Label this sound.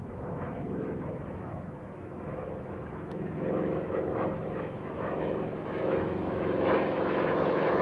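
aircraft engine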